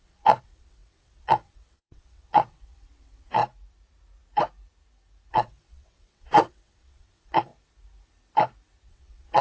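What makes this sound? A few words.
clock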